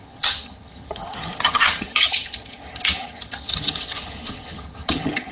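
Plastic wiring-harness clips and wire loom being handled and pressed back into place on an engine, giving irregular sharp clicks and plastic rustling, busiest about one and a half seconds in.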